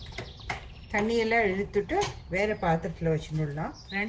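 A metal spoon clinking against the side of a stainless steel pot of boiling rice as it is stirred, several sharp clinks close together in about the first second.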